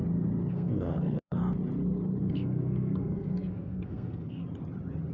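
A steady low rumble, like an engine running, with a momentary cut-out about a second in.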